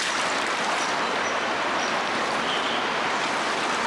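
Steady rush of shallow flowing river water, with a few brief splashes as a wet cast net is lifted out of it.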